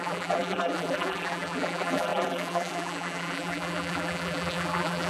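John Deere 250G excavator's diesel engine running steadily while its hydraulic auger attachment turns.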